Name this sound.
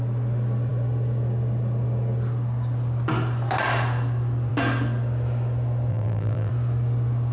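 toilet lid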